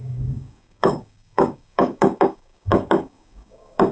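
A stylus pen tapping and knocking against the screen of an interactive writing board as handwriting goes on, about eight short, sharp, unevenly spaced taps.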